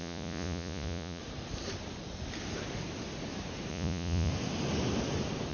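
Ocean surf washing into a narrow rocky channel, a steady wash that swells about four seconds in, with wind buffeting the microphone.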